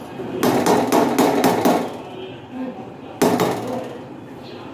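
Metal spoon knocking against a metal kadhai while stirring grated carrots in milk. A quick run of knocks comes about half a second in and lasts a second and a half, then one sharper knock comes about three and a half seconds in.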